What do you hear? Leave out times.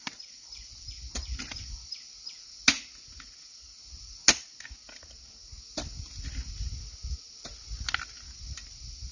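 Steady high-pitched insect chirring, over irregular sharp knocks and taps, a few of them loud.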